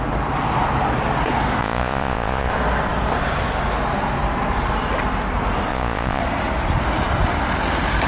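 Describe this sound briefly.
Road traffic at a street intersection.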